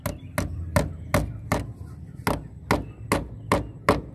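Hammer striking a pipe clip to fix a PVC conduit pipe to a wall: about a dozen quick, evenly spaced blows, a little under three a second.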